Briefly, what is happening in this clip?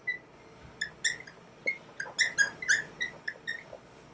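Dry-erase marker squeaking on a whiteboard while writing.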